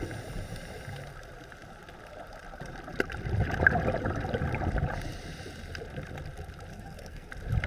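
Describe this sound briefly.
Scuba divers breathing through their regulators, heard underwater.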